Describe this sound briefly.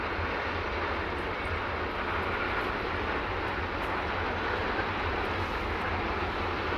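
A freight train hauled by two Electroputere LDE2100 (CFR Class 60) diesel-electric locomotives with Sulzer 12LDA28 engines approaches, its engine drone and rail noise growing steadily louder.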